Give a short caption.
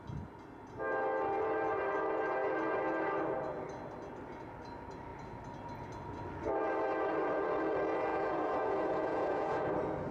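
CSX GE AC6000CW diesel locomotive sounding its multi-chime horn in four blasts, long, long, short, long: the standard grade-crossing signal.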